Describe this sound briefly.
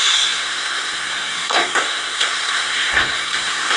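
Beko front-loading washing machine just switched on and still mostly quiet: several faint clicks over a low steady hiss.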